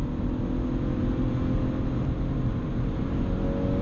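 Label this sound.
car engine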